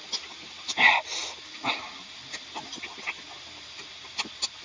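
A person eating close to the microphone: a loud slurp about a second in, then scattered lip smacks and mouth clicks while chewing.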